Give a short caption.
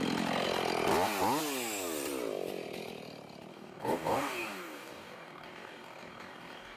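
Husqvarna 450 two-stroke chainsaw. It runs hard.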